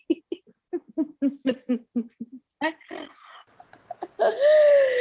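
A woman laughing: a run of short voiced ha-ha pulses, about four or five a second, trailing off into breathy laughter, with a longer drawn-out voiced sound near the end.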